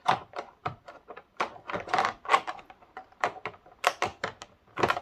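Clear plastic model-coach display box being handled and packed away: an irregular string of plastic clicks and knocks, with a denser clatter a little under halfway through.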